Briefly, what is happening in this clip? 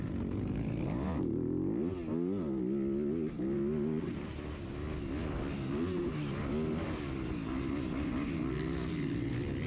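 MX2-class motocross bike engine heard from onboard while racing, its pitch rising and falling over and over as the rider opens the throttle, shifts and backs off between corners and jumps.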